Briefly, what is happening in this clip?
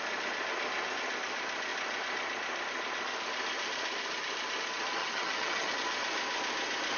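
Air-cooled four-cylinder diesel engine of a T-40AM tractor running steadily while the freshly repaired tractor is test-run.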